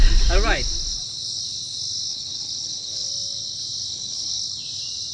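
Steady, high-pitched chorus of night insects in the rainforest, with a few voices trailing off in the first second.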